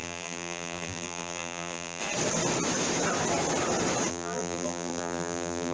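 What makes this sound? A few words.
welding arc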